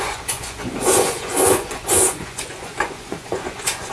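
People slurping rice noodles from hot soup, with a few short wet slurps about half a second apart.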